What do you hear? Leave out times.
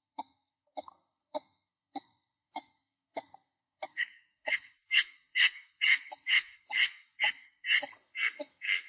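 Northern shoveler duck calls.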